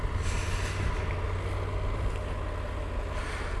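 Motorcycle engine running steadily while riding, a low, even drone. A short hiss of wind noise comes in about half a second in.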